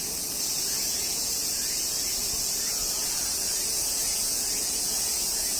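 Steady, high-pitched insect chorus that continues without a break.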